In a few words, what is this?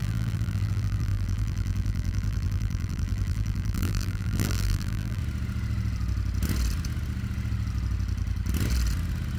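motorcycle exhaust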